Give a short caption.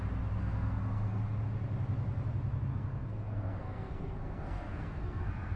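DAF XF truck's diesel engine running steadily under way, a low droning hum.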